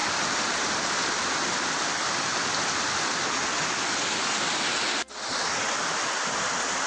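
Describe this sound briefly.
Rocky mountain stream rushing steadily over boulders in white-water rapids.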